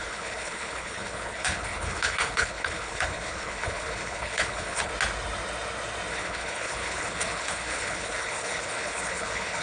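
Metal spoon stirring carrots and coconut oil in an aluminium pot, tapping sharply against the pot about ten times, mostly between one and a half and five and a half seconds in, with one more tap near the end. Under it, a steady sizzle of the mixture cooking over low-to-medium heat.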